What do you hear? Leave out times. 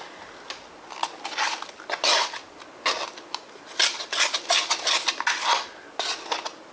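Fluffy slime being scraped out of a foam cup with a plastic spoon and pulled and squeezed by hand.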